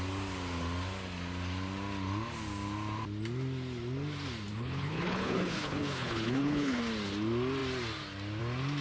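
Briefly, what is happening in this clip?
Can-Am Maverick X3 side-by-side engines revving up and down in repeated throttle bursts while climbing a steep dirt trail.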